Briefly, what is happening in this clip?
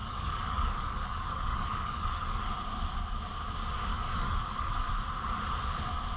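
Wind rushing over the camera microphone during a downhill ski run, with a deep buffeting rumble, and the steady hiss of skis sliding over packed, groomed snow.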